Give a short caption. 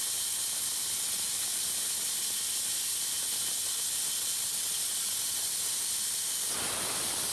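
Power saw ripping a board lengthwise into feather-edge boards: a steady, loud, high-pitched hiss of the blade cutting through the wood.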